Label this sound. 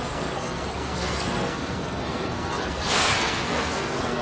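factory machinery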